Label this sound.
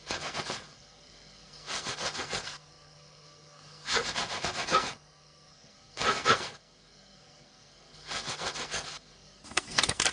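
clicking rattle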